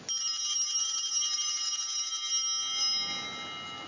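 Sanctus bell rung at the elevation of the chalice, marking the consecration of the wine. It is struck about a quarter second in and rings on with a cluster of high tones, slowly fading.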